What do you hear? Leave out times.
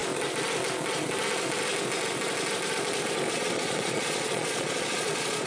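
Modified four-stroke 120cc underbone motorcycle engines revving hard through racing exhausts.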